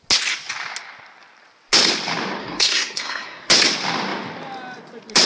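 Norinco SKS rifle in 7.62x39 firing five shots, spaced about one to two seconds apart, each followed by an echo that dies away.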